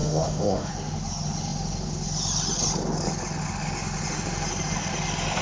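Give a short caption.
Radio-controlled truck driving on the dirt track.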